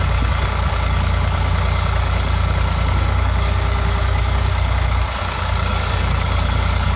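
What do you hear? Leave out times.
Ford 4500 industrial backhoe's three-cylinder engine running steadily at low revs while the front loader's hydraulics lift the bucket.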